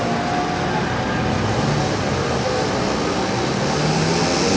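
Farm tractor towing a long, loaded flatbed trailer past: the engine runs steadily under a wash of road noise, growing a little louder near the end.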